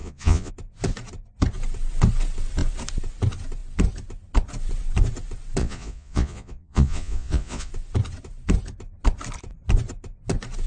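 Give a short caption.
Wooden kick wheel turning under a potter's foot.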